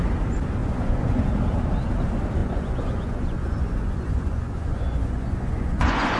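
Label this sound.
ambient noise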